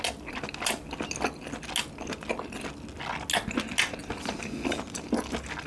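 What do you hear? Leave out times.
Close-miked chewing of a whole cooked webfoot octopus.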